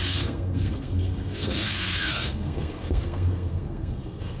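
Gas hissing from a helium tank's filling nozzle into a balloon, in two bursts: a short one, then a longer one about one and a half seconds in.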